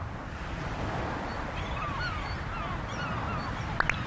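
Fairly quiet outdoor ambience of a steady rushing hiss with small birds chirping, a string of short, curved chirps beginning about one and a half seconds in.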